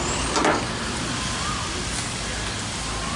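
Steady low vehicle rumble, with one short sharp clack about half a second in.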